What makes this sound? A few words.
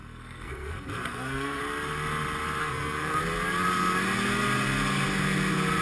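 snowmobile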